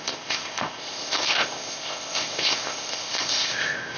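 Paper cards and leaflets rustling and sliding against each other as they are leafed through by hand, with a few light flicks and taps.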